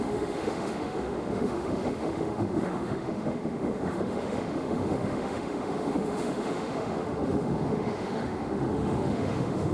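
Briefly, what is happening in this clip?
Double-stack intermodal container cars of a freight train rolling past at speed: a steady rumble of steel wheels on rail with clickety-clack over the rail joints.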